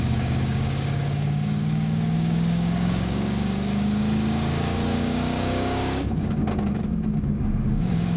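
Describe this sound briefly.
Ford 302 V8 with straight headers, heard from inside the cabin: running steadily.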